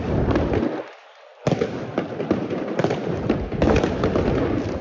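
Fireworks going off: a dense, irregular run of bangs and crackles, with a short lull about a second in.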